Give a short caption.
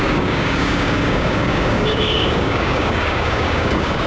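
Wind rushing over the microphone and road noise of a motorcycle riding in traffic.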